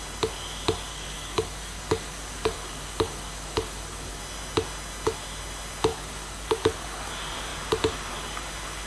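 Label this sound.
computer mouse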